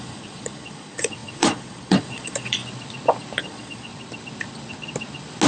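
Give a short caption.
Scattered sharp computer mouse and keyboard clicks, about a dozen with pauses between them, some coming in close pairs, as a clone stamp tool is Alt-clicked and dabbed.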